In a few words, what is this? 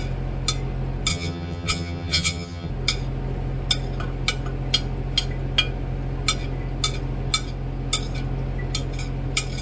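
glassware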